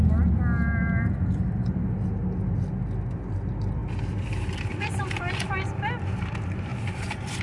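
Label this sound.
car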